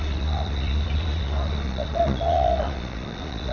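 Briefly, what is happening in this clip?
A dove cooing.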